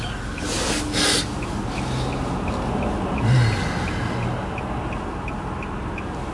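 A person's sharp breaths or sniffs close to the microphone, twice, with a brief low hum between them. Under them runs a faint, regular ticking, about three ticks a second.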